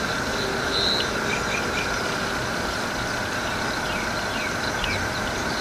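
Low, steady background hiss with a high hum running through it, and a few faint short chirps scattered across it.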